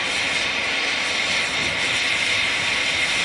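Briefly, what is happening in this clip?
Gas torch flame hissing steadily while it heats a small steel ring held in tongs.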